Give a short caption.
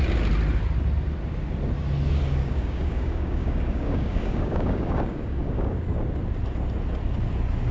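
Heavy traffic heard from a motor scooter squeezing between container trucks: deep diesel truck engines rumbling, swelling and fading as the big rigs are passed, over road and wind noise.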